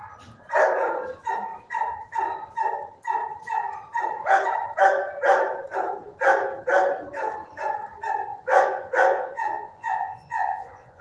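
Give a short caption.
Shelter dogs barking in fast runs of repeated barks, broken by short pauses.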